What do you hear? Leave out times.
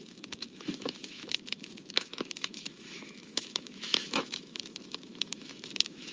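A fine-tipped drawing pen scratching across paper in short, irregular strokes, over a steady low background noise.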